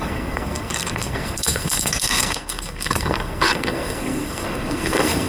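A young dog pawing and scratching at a crumpled cotton sheet on a rug: fabric rustling with scattered sharp scratches and clicks, busiest about a second and a half to two and a half seconds in, and again near four seconds.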